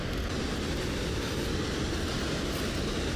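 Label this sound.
weir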